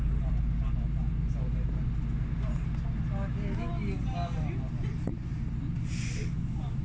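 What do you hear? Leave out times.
Inside a diesel multiple-unit passenger train under way: a loud, steady low rumble of the engine and the running gear on the track.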